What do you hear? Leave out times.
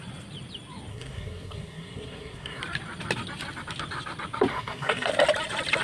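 Light clicks and scrapes of a stick stirring finish in a tin can.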